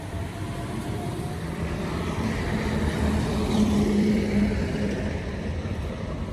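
A motor vehicle passing on the road: its engine hum grows louder, peaks about four seconds in, then fades.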